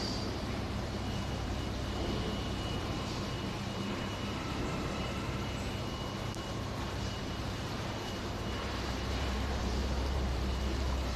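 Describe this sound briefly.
Steady running of a membrane bioreactor sewage treatment plant's machinery, with a constant low rumble and a faint steady high tone, over aerated sludge churning in the tank.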